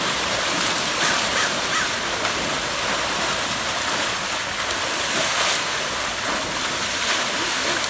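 Water splashing and sloshing as two young elephants wade and play in a pool, under a steady rushing noise.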